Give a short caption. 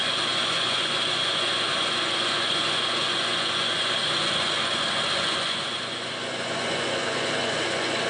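Horizontal metal-cutting band saw running with its blade cutting through steel pipe: a steady mechanical whir with a high whine.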